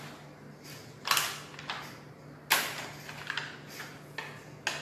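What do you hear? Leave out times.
Small plastic toy cars being handled and set down on a crinkly plastic bag on a table.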